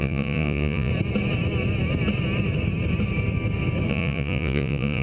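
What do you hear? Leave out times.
Motorcycle engine running steadily at cruising speed, heard from the rider's seat with wind rumbling over the microphone.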